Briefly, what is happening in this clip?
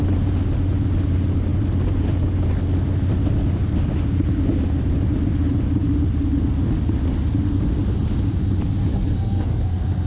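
A vehicle's engine and road noise, running steadily while it is driven, with a strong low hum.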